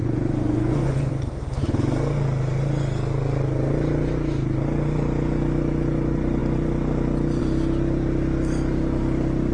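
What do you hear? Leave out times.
Polaris Sportsman 570 ATV's single-cylinder engine running steadily under way on a trail ride.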